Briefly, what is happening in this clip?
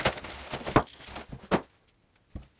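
Plastic wrapping crinkling and tearing as a new handlebar is unwrapped.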